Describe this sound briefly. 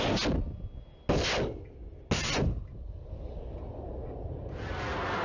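A large O4500 high-power solid rocket motor ignites and the rocket lifts off.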